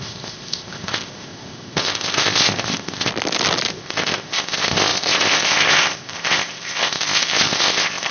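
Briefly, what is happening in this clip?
Crinkly material handled by hand.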